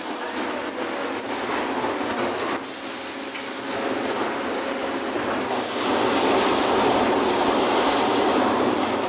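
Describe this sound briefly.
Concrete block-making plant machinery running, the aggregate hopper's belt conveyor and nearby machines giving a continuous loud mechanical rumble and rattle.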